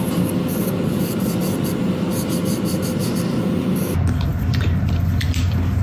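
Electric nail drill with a diamond bit grinding loose skin at the cuticle: a scratchy rasp over a faint steady motor whine. About three and a half seconds in, it gives way to a steady low hum with a few sharp clicks.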